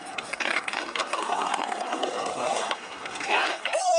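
Skateboard wheels rolling over stone paving: a rough, steady rumble broken by scattered sharp clicks as the wheels cross the tile joints.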